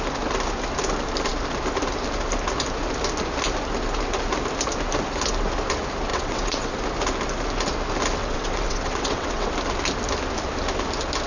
King County, WA, USA - Carnation Rain 01
Rain recorded on porch, house in old growth forest.
1 January 2014, 12:00